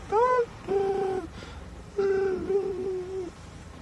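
A man humming wordlessly with closed lips: a short rising "hmm", then two held notes, the last one longest.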